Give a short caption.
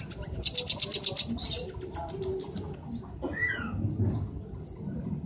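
Scaly-breasted munia (bondol peking) singing.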